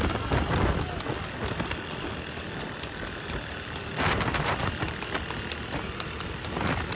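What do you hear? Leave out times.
Steady rushing road noise of motorcycles and a horse-drawn racing tanga moving at speed, with wind buffeting the microphone; the noise swells a few times.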